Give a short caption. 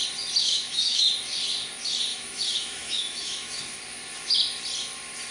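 House sparrow chirping.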